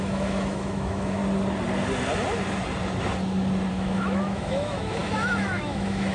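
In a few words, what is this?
motorboat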